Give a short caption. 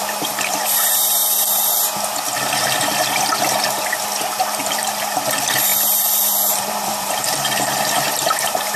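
Scuba diver breathing through a regulator, heard underwater.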